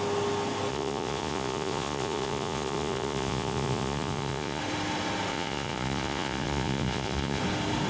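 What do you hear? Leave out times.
VR Sr2 class electric locomotive standing with its equipment running: a steady fan-like whir with electrical humming tones.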